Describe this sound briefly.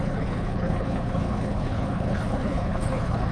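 Subway train standing at a station platform.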